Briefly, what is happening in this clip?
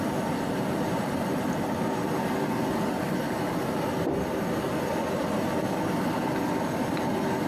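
Steady hiss of a Primus two-burner gas stove heating a stainless frying pan.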